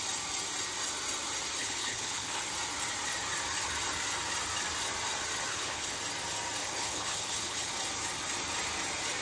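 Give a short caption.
Homemade bandsaw sawmill running, a steady mechanical noise.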